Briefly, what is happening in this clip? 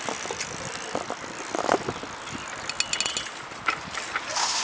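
Mongoose Ravage BMX bike being ridden, its tyres rolling over the ground with a steady rush of noise and scattered rattles and clicks.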